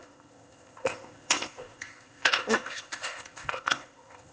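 Kitchen utensils clinking and knocking while brown sugar is measured out: about half a dozen short, sharp clicks, a couple of them in quick pairs.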